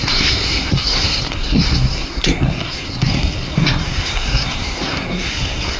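Wind buffeting the microphone of a hat-mounted camera, with scattered low knocks, a sharp click about two seconds in, and handling noise while a hooked bass is played on a spinning rod.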